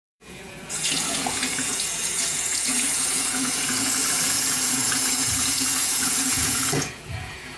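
Water running steadily from a tap into a sink, stopping abruptly with a knock about six and a half seconds in.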